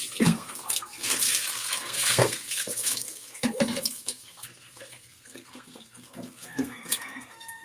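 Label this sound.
pouring water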